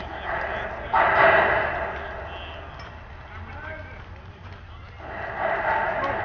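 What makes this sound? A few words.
voices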